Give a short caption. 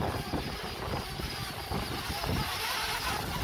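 Small camera drone's propellers spinning up.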